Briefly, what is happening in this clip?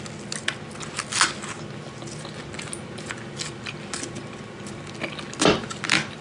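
A metal fork scraping and tapping in a crinkly aluminium foil pie tin while eating: a few sharp clicks and rustles.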